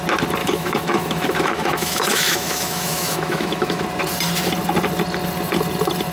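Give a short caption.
Aluminium scoop coater knocking and clinking against the washout sink as it is handled and scrubbed with a gloved hand during emulsion cleanup.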